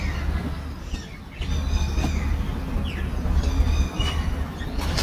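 A bird calling repeatedly: a short high call of several stacked notes about every two seconds, each followed by a quick falling note, over a steady low rumble. A sharp click near the end.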